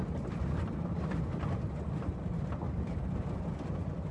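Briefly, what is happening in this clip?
A vehicle travelling fast on a gravel road.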